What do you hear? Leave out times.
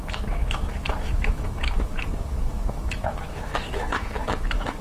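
Close-miked chewing and biting of a mouthful of meat and vegetables over rice, with many short wet clicks and smacks and a few longer breaths or slurps, over a steady low rumble.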